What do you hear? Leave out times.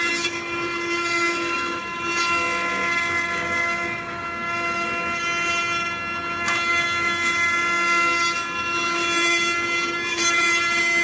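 CNC router spindle running with a steady high whine while its bit carves a relief into a wooden board.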